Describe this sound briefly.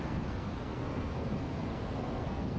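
Steady wind rumbling on the microphone over the constant wash of beach surf.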